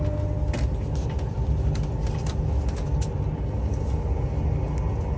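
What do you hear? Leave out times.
High-speed train running: a steady low rumble with a few faint steady tones above it and scattered small ticks and rattles.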